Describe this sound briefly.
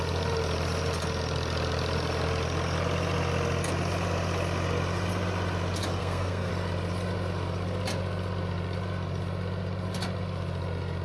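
Fiat 480 tractor's three-cylinder diesel engine running steadily as it pulls a seed drill, growing fainter as it moves away.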